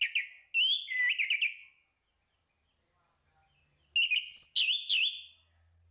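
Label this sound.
thrush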